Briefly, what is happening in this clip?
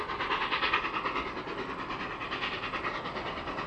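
Steam locomotive 5910 working hard as it approaches, its chuffing exhaust growing steadily louder.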